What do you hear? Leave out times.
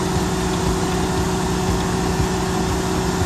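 Small gasoline engine of a trailer-mounted pressure washer running steadily at constant speed.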